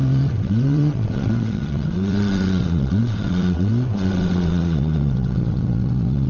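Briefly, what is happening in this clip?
Yamaha race snowmobile engine running, revved in several quick rising-and-falling throttle blips.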